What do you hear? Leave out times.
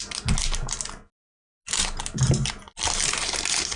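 Foil wrapper of a baseball-card pack crinkling and tearing as it is handled and ripped open, in three crackly stretches.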